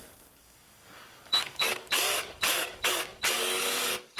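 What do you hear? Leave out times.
Cordless drill boring into an end-grain cherry cutting board with a Forstner bit. It starts with a few quiet knocks.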